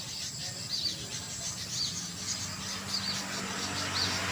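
A bird chirping repeatedly, short high calls about once a second, over the low hum of a motor vehicle's engine that grows louder in the second half.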